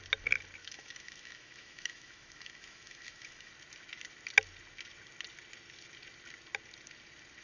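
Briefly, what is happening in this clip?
Underwater sound picked up through a GoPro's waterproof housing on a deep-water fishing rig.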